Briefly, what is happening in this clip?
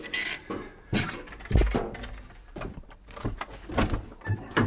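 Knocks and clunks of someone climbing into a Case IH Quadtrac tractor cab.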